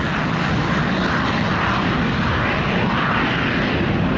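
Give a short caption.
Single-engine F-16 Fighting Falcon taking off in afterburner and climbing away.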